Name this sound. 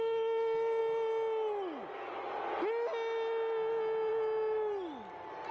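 horn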